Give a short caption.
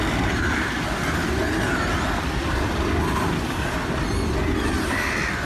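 Crows cawing repeatedly, one short call after another, over a steady low rumble.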